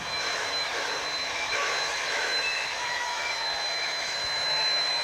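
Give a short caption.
Steam locomotive standing in the yard with a steady hissing roar of steam, a few faint wavering tones in it and a thin steady high tone over it.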